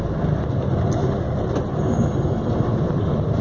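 Steady road and engine noise from inside a moving car in slow traffic, a low hum under an even rush of tyre and wind noise.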